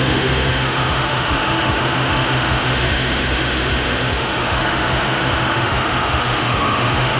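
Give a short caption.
Paramotor engine and propeller running steadily in flight.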